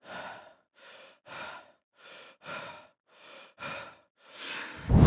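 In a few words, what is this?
breathing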